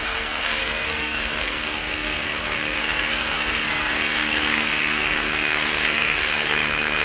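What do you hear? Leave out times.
Electric 450-size RC helicopter (FW450) running steadily in flight.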